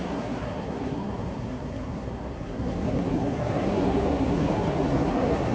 新城鄉順安村, Hualien County - Sound of the waves
Sound of the waves, Aircraft flying through, The weather is very hot
Zoom H2n MS+XY